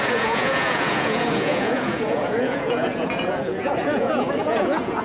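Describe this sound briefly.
Pedal-powered bicycle blender whirring as its blade spins through a smoothie, the pitch wavering with the pedalling.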